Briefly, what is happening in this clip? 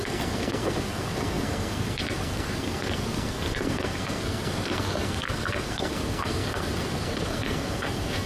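Close-miked eating sounds: a person chewing mouthfuls of ice cream sundae, with many short, irregular mouth clicks.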